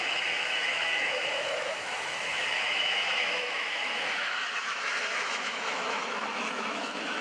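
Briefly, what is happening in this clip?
Blue Angels F/A-18 Hornet jet fighter flying past, a loud, steady rushing jet noise from its twin turbofan engines.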